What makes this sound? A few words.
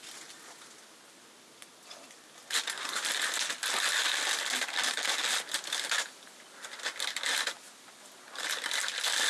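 crinkling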